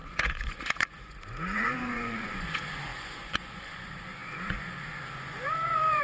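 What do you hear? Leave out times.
Snowmobile engines revving up and down several times over a steady engine drone.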